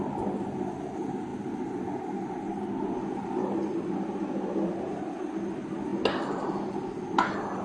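Sliced onions sizzling steadily in hot oil as they soften, with two light clicks of the stirring spoon against the pot near the end.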